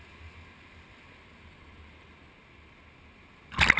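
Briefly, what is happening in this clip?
Sea water washing and splashing over a GoPro in its waterproof housing at the waterline: several sudden muffled splashes.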